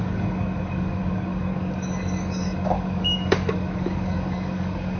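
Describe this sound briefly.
Hydraulic system of a 1/12-scale remote-control CAT 336GC excavator running: the electric pump hums steadily.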